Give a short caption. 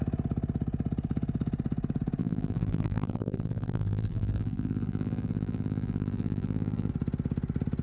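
2018 Kawasaki KX250F single-cylinder four-stroke engine idling steadily through a full Yoshimura exhaust system.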